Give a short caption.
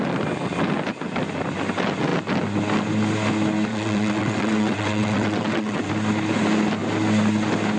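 Wind buffeting the microphone.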